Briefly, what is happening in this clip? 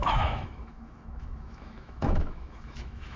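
A click and some rustling.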